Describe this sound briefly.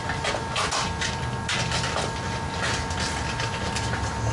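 Soft copper tubing being bent and coiled by hand around a propane tank: irregular faint clicks, taps and scrapes of the metal, over a steady faint background tone.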